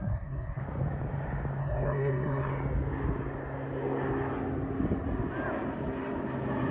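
Beech 1900C twin-turboprop climbing out after takeoff: a steady propeller drone with a low hum, growing louder toward the end as the aircraft comes nearly overhead.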